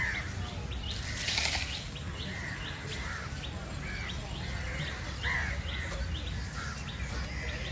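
Crows cawing again and again, with short high chirps from smaller birds, over a steady low rumble.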